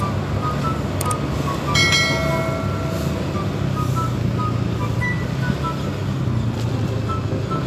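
Motorcycle engine running steadily while riding along a street. About two seconds in there is a brief high tone lasting about a second, and faint short beeps are scattered throughout.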